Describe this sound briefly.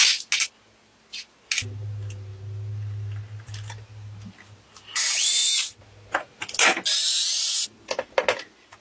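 Scattered clicks and knocks of small parts being handled.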